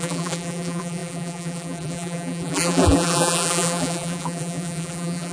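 Water sloshing around a person wading waist-deep while hauling a fishing net, then a sharp, loud splash about two and a half seconds in as a clump pulled from the net is thrown and hits the water.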